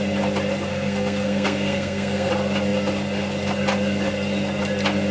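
Hoover Dynamic Next front-loading washing machine tumbling a wet load: a steady motor hum and whine, with faint knocks as the laundry drops. Just before the end the motor cuts out and the drum stops.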